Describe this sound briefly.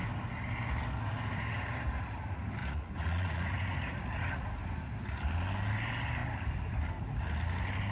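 Engine of a doodlebug pulling tractor running loudly and steadily, its pitch rising and falling a little.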